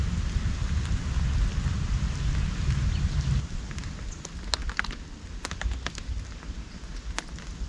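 Steady rain falling on the forest floor, a soft even hiss, with a low rumble underneath that dies away after a few seconds. From about halfway on, single drops tick sharply close by.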